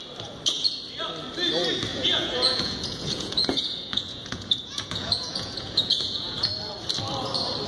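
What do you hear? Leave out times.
Basketball game in a gym: the ball bouncing as it is dribbled, shoes on the hardwood floor, and scattered voices of players and spectators, all echoing in the large hall.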